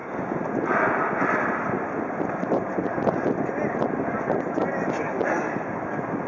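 Freight train running past on the tracks, a steady rumble.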